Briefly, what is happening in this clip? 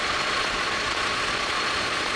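Steady faint hiss with a thin high whine: the noise floor of an audio feed from the cockpit intercom while its squelch is closed between words, so the engine is not heard.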